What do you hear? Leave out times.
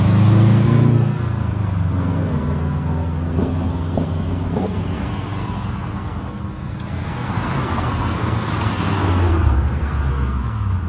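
Cars driving past one after another, engines revved as they accelerate away.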